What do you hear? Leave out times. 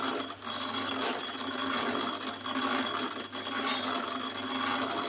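Construction site lift (material hoist) running: a steady mechanical drone with a low motor hum and a thin, constant high whine.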